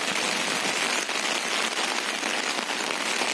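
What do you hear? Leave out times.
Heavy rain, a steady, even hiss with no breaks.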